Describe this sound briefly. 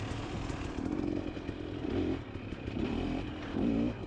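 Dirt bike engine running hard, its revs climbing and dropping constantly.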